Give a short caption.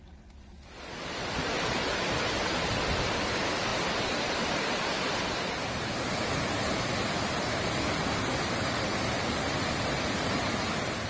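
Rushing flash-flood water in a rocky mountain wadi: a steady, even noise of muddy torrent pouring over stones. Its level steps up and down abruptly several times.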